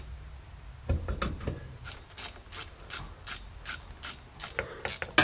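Hand ratchet wrench clicking steadily, about three clicks a second, as the U-joint bolts are run in at the rear axle's pinion yoke; a few knocks come first, about a second in.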